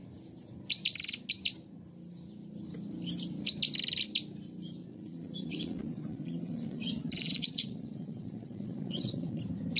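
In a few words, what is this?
tailorbird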